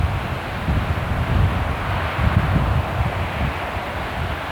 East, Island - Somewhere around Geithellar - plain, waterfall afar
23 July 2013, 12:12